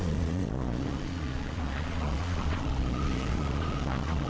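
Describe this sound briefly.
Powerboat running at speed through choppy water: a steady engine hum under heavy wind buffeting on the microphone, with splashing and hull slaps from the spray.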